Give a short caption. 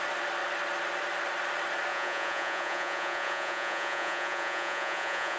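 Metal lathe running steadily, its drive and gears giving a constant whine of several steady tones, while the cutting tool turns down a metal shaft.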